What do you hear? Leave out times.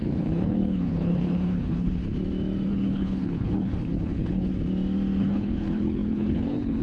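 KTM 790 Adventure R's 799 cc parallel-twin engine, fitted with an Arrow titanium slip-on exhaust, running under way on a dirt trail, its revs rising and falling with the throttle.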